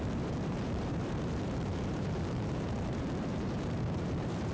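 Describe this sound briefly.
Helicopter in flight heard from inside the cabin: a loud, steady din of engine and rotor that does not change.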